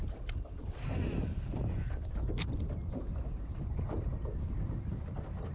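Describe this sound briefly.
Wind buffeting the microphone, a steady low rumble.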